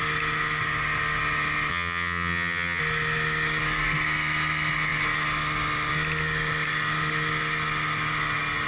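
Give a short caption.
Snowmobile engine running steadily under way.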